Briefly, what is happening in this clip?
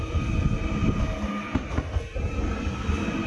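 České dráhy RegioPanter electric multiple unit rolling past close by along the platform: a heavy rumble of wheels on rail with scattered clicks and clacks, over a steady electric whine.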